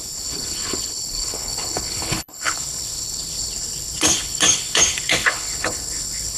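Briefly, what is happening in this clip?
A steady, high-pitched insect chorus.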